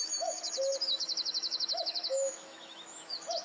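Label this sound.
cuckoo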